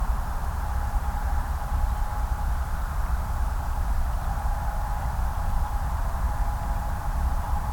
Moorlinse, Berlin Buch - near the pond, ambience
04:19 Moorlinse, Berlin Buch
23 December 2020, ~04:00